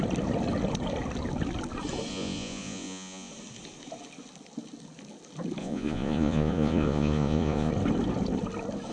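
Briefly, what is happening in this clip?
Scuba diver breathing through a regulator underwater.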